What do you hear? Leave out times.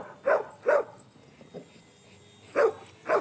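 Dogs barking at a small RC airplane they are chasing.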